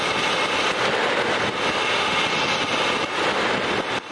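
Dodge Dakota's engine cranking and firing on WD-40 sprayed into its air intake, a continuous engine noise that dips briefly near the end. It runs on the spray because its failed fuel pump delivers no gasoline.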